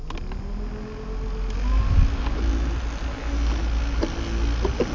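Small 12-volt clip-on electric fans switched on, their motor whine rising in pitch as the blades spin up, then running steadily with a rush of moving air. A few sharp clicks from the switches and housings are handled along the way.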